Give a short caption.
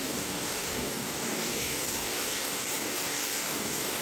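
Pressure washer spraying water on the truck: a steady loud hiss over a constant low hum.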